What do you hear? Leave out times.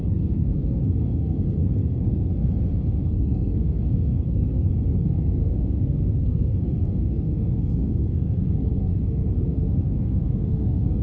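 Steady low rumble inside the cabin of an easyJet Airbus A320-family airliner on approach: engine and airflow noise heard from a window seat over the wing.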